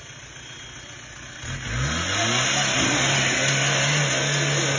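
A 4x4 off-road vehicle's engine idling, then revved up sharply about one and a half seconds in and held at high revs.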